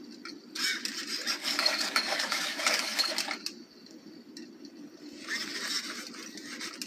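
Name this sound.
robot dog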